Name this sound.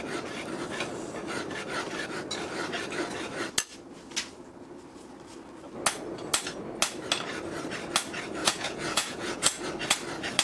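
knife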